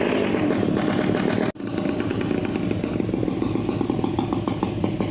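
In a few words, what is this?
motorcycle exhaust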